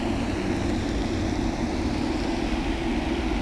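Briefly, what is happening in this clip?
Steady low rumble and hiss of outdoor background noise, with no distinct event.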